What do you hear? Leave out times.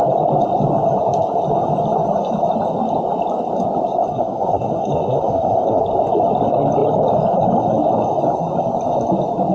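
Muffled underwater ambience picked up by a submerged camera: a steady low rush of water that swells and eases slightly.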